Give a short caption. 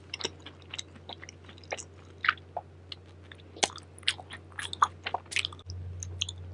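Close-miked chewing of tteokbokki and fried snacks, with frequent sharp mouth clicks and crunches, over a steady low hum.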